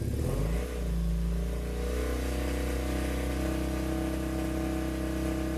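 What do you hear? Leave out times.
2010 Triumph Bonneville's air-cooled parallel-twin engine running steadily at idle just after starting.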